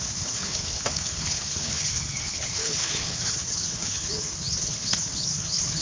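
Tropical forest ambience: a steady high insect drone, with a bird giving a quick run of short rising chirps a little past halfway. A few sharp clicks and crackles, like dry twigs or leaves, sound about half a second in and again near the middle.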